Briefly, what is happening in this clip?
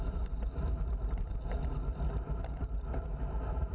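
Wind rushing over a handlebar-mounted GoPro's microphone as a road bike rides at speed, a steady loud low rumble mixed with road and tyre noise.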